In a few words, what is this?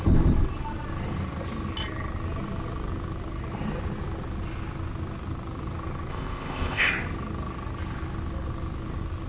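room tone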